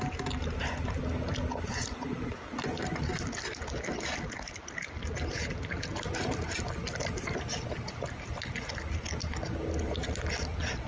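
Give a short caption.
Boston Terrier puppy eating raw beef and vegetables from a stainless steel bowl: steady chewing with many irregular sharp clicks.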